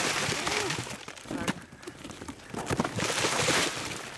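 Plastic instant-noodle packets rustling and crinkling as they are tipped out of cardboard boxes into a heap, in two heavy spells: one at the start and one about three seconds in.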